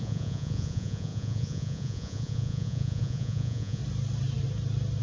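A steady low rumble, with faint short high chirps repeating about once a second.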